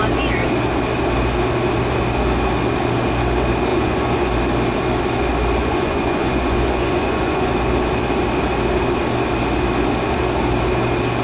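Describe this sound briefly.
X525 quadcopter's electric motors and propellers whirring, the pitch shifting up and down as it comes down to land.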